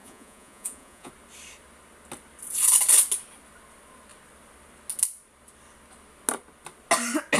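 A few light knocks of a paper-and-tape object set down on a wooden desk, a short rustling burst, then several short coughs near the end.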